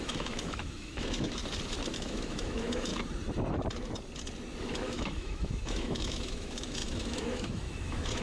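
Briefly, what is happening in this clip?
Mountain bike riding down a dirt trail: wind rushing over the microphone, tyres rolling on dirt, and the bike rattling over bumps.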